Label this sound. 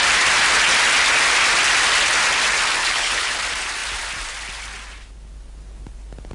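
applause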